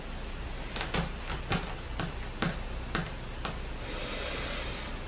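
About eight faint, sharp clicks, irregularly spaced and roughly two to three a second, starting about a second in, then a short rush of noise near the end.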